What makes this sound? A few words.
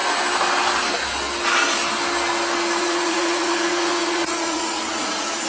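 wet-dry vacuum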